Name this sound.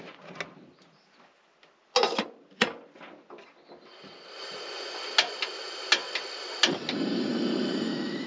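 pouring water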